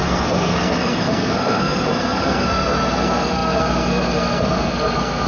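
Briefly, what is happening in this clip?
NoblePro Elite E8i treadmill's motor and running belt slowing down, the motor whine gliding steadily lower in pitch as the belt decelerates to a lower set speed.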